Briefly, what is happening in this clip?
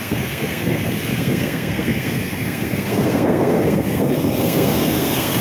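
Sea waves washing and breaking against a rocky shore, with wind buffeting the microphone.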